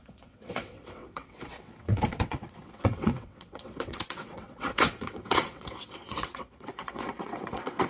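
Cardboard Pokémon TCG collection box being picked up and turned over in the hands: an irregular run of clicks, taps and light scrapes from fingers on the card, loudest around the middle.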